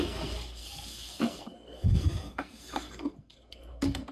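Handling noise from a phone being carried and repositioned: rustling with scattered knocks and clicks, and a low thump about two seconds in.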